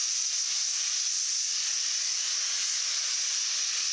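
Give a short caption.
LNER A1 Peppercorn steam locomotive 60163 Tornado letting off steam. A faint steady tone comes first.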